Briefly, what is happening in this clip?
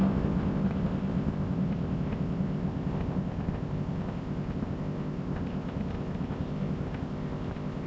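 A vehicle engine running steadily under a constant rush of noise.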